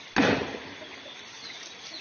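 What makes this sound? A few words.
homemade cannon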